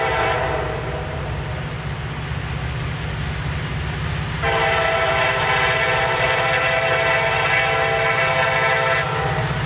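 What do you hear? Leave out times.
Freight locomotive's multi-chime air horn sounding four blasts, long, long, short, long: the standard grade-crossing signal.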